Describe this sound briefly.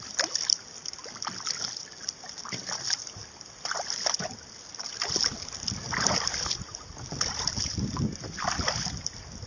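Double-bladed kayak paddle strokes in calm river water.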